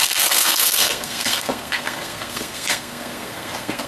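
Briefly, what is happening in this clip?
Paper handling.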